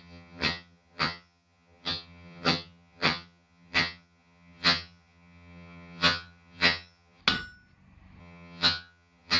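Hand hammer striking a glowing hot steel bar held in the anvil's hardy hole, about fourteen sharp blows, mostly in groups of three with short pauses between. The anvil rings briefly after each blow.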